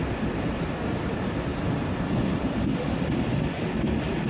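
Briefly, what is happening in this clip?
SNCB M6 double-deck passenger coaches of an intercity train rolling past at low speed.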